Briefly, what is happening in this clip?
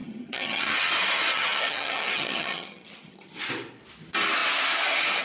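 Steel notched trowel scraping tile adhesive across the back of a ceramic tile in repeated back-and-forth strokes, spreading the adhesive and combing it into ridges.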